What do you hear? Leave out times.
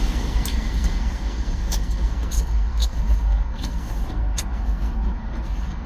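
Low steady rumble of the truck's idling engine heard from inside the cab.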